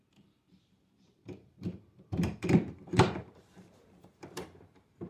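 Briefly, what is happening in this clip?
Metal doorknob lockset being fitted into a door.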